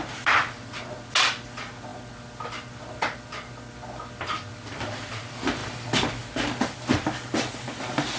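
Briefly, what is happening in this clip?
Small metal tools being handled at a clockmaker's bench: scattered light clicks and taps.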